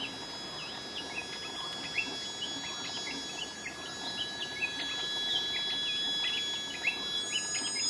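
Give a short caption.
Striated bulbul calling in quick runs of short falling chirps over the hiss of running stream water, with several steady high whining tones behind that cut in and out abruptly.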